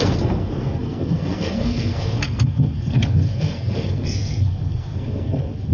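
Steady low rumble of a moving passenger train heard from inside the coach, with an interior automatic sliding door working at the press of its button and a few sharp clicks and knocks around the middle.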